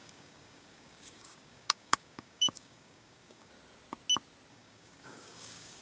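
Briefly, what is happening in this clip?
iCarSoft i910 handheld scan tool being handled and its keypad pressed: a knock and some rustling.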